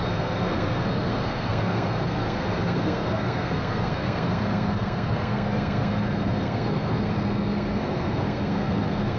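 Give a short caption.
MTR M-train standing at a platform with its doors open: a steady hum and rush from the train's running equipment, with a thin high whine held throughout.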